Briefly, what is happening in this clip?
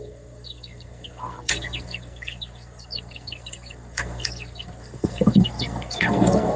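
Small birds chirping in quick series of short, high notes.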